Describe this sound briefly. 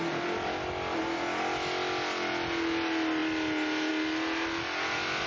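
Drag car's engine blipped up and down several times.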